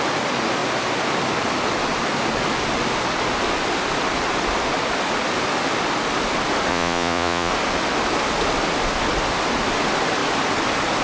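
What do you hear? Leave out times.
A steady, even rushing noise.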